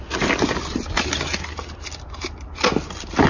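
Cardboard and paper rustling and scraping as gloved hands dig through a box of shoe boxes and papers, with two sharp knocks near the end.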